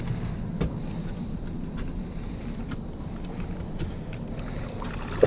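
A few faint clicks and knocks from a fishing rod and reel being handled while a channel catfish is reeled in, over a low steady rumble of moving water and wind on the microphone.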